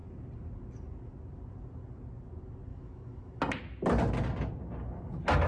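Pool shot: the cue tip clicks against the cue ball about three and a half seconds in, the cue ball clacks into the object ball a moment later, and near the end a heavier thud comes as the object ball drops into a pocket.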